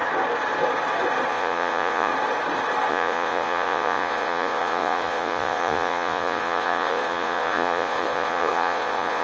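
Harbor Freight mini lathe running at a steady speed while a cut is fed, its motor and gear train giving an even whir with a constant hum.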